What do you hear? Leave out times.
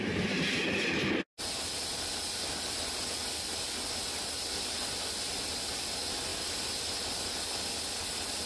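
Steady hiss of compressed air leaking from a New England Central (Rail America) diesel locomotive, over a faint low hum from the locomotive.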